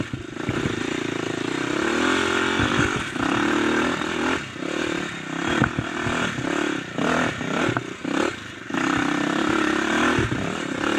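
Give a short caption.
Kawasaki dirt bike engine running close up, revving up and dropping with the throttle over rough singletrack, with frequent knocks and clatter as the bike hits bumps.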